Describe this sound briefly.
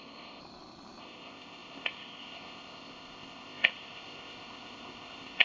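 Small knife slicing a kiwi fruit on a wooden cutting board.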